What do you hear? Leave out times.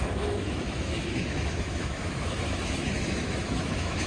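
Freight cars of a mixed manifest train (boxcars and tank cars) rolling past: a steady rumble of steel wheels on rail with repeated wheel clacks.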